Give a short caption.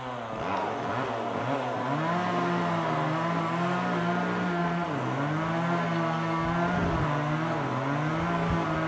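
Two-stroke chainsaw running hard and cutting wood.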